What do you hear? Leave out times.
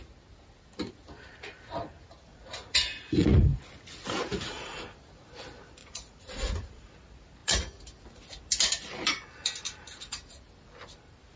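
Steel picks clicking and scraping against the snap ring and chromed steel chainring assembly of a Shimano Front Freewheel System as the ring is pried out. The sound is scattered sharp metallic clicks and ticks.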